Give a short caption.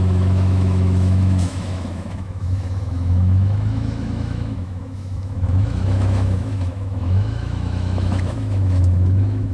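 Toyota Land Cruiser 80-series (FZJ80) straight-six engine running and revving up and down as the truck pushes through deep snow.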